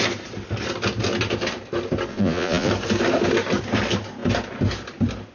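Handling noises from a cloth snake bag being worked by hand: rustling with many small clicks and a few soft knocks.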